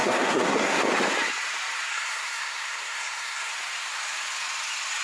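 A car engine running close by, loud for about two seconds, then cutting off suddenly and leaving a quieter steady hum.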